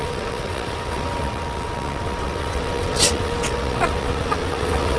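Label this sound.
background noise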